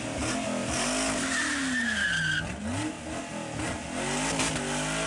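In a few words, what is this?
car engine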